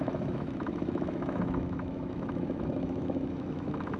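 Small boat's outboard motor running steadily at trolling speed, a constant drone with a fine rapid pulse.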